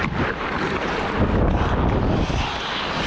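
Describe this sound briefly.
Ice-skate blades scraping and gliding on rink ice, with wind rushing over the microphone as the player skates.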